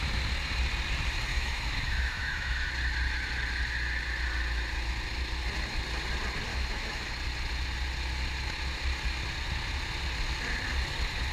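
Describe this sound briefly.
Racing kart engine running at speed, heard from on board the kart, steady throughout. A brighter hiss swells up several times over it.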